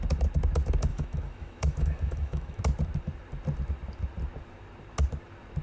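Typing on a computer keyboard at a steady, unhurried pace, several keystrokes a second, with a few keys clacking louder than the rest.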